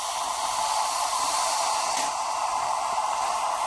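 Brazing torch flame hissing steadily while copper refrigerant lines are brazed onto an air handler's A-coil, with a faint tick about two seconds in.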